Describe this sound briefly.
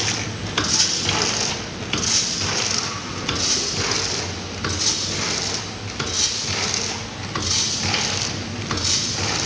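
Vertical form-fill-seal packing machine running and bagging nuts.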